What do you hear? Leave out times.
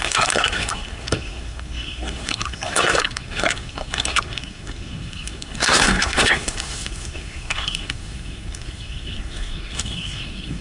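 Wet slaps and thumps of freshly caught fish flopping and being handled in a basin, in a few sudden bursts with quiet between them.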